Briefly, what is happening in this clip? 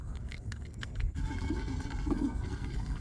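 Water splashing and trickling in a boat's bait well.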